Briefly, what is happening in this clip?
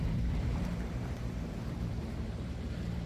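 Pontoon boat's outboard motor running steadily under way, a constant low engine note with wind noise on the microphone over it.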